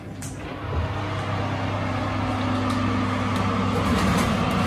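Electric wall oven humming steadily, its fan heard once the door is opened about a second in, with a few light metal clicks as a baking tray is set on the oven rack.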